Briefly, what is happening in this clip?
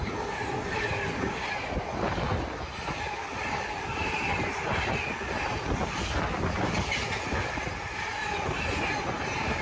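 A freight train passes through at speed.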